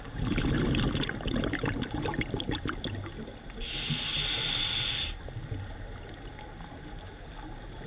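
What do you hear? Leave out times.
A scuba diver breathing through a regulator, heard underwater.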